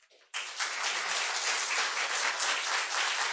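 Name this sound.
applause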